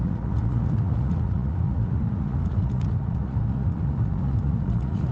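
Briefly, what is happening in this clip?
Steady low engine and road-tyre rumble of a car driving along, heard from inside the cabin.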